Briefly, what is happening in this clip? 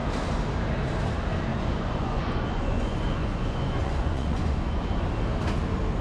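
City street ambience: a steady low rumble of traffic, with people's voices in the background.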